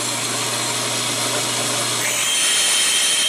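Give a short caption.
Bandsaw running, its narrow blade cutting through a brass letter blank: a steady motor hum under the hiss of the cut.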